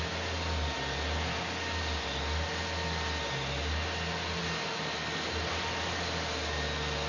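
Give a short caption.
Electric floor sanders running continuously on an old hardwood floor: a belt-driven drum floor sander, later a handheld edge sander worked along a step edge. A strong low motor hum wavers in level as the machine is worked, with a faint steady high whine over it.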